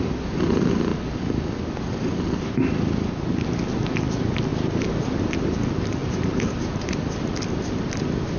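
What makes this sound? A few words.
cat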